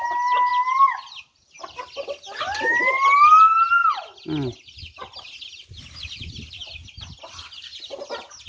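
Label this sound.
chicken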